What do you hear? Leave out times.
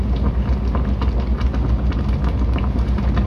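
Pot of curry simmering quietly, a faint pattering of small bubbles popping.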